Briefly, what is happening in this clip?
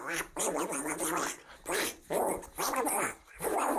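A man imitating a dog with his voice: a string of growls and barks, one after another with short breaks.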